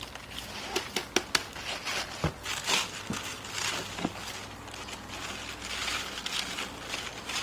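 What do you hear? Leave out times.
Halved napa cabbages handled by hand as salt is worked in between the leaves: crisp rustling and crackling of the leaves, with sharp clicks scattered through it.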